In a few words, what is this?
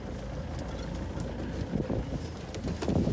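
vehicle engine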